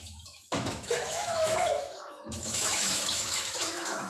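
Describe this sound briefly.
Tap water running and splashing into a stainless-steel sink as a plastic container is rinsed. The flow cuts off briefly a few times and starts again.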